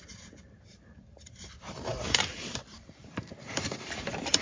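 Light scraping and a few sharp clicks of a plastic car blower motor and its fan being handled, with the clearest clicks about two and a half seconds in and near the end.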